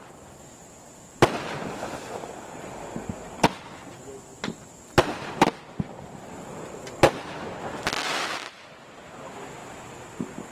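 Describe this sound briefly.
An eight-shot consumer firework cake firing.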